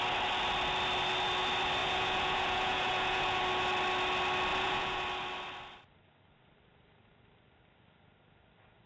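Router spindle of a home-built CNC router running at a steady high speed while carving MDF, a loud steady whine with several fixed pitches. About five and a half seconds in it cuts off, leaving a quieter steady hiss.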